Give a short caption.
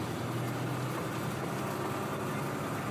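Truck cab interior: the engine runs steadily under the hiss of tyres on a wet, partly flooded road.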